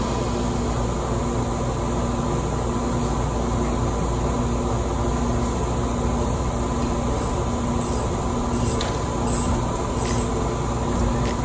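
Steady hum and hiss of running workshop machinery, with a constant tone over it and a few faint ticks near the end.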